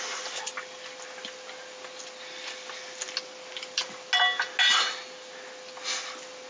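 Metal spoons clicking and scraping against stainless steel bowls while eating. About four seconds in comes a louder ringing clink of metal, followed at once by a sharp knock.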